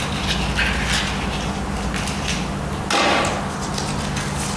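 A paper draw slip being handled and unrolled by hand: faint clicks and rustles over quiet room tone, with one louder rustle about three seconds in.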